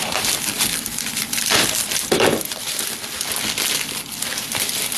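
Packing material crinkling and rustling as a shipping package is torn open and unwrapped by hand, with two sharper, louder crackles about two seconds in.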